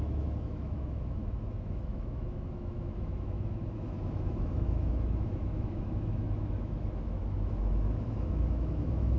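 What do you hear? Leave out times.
Toei city bus heard from inside the cabin: a steady engine rumble and road noise, with the engine note rising and falling a few times as the bus pulls along and changes speed.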